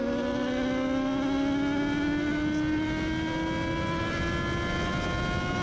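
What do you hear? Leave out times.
Yamaha XJ6's inline-four engine pulling hard under acceleration, its pitch rising steadily without a gear change, heard from the rider's seat over a low rush of wind and road noise.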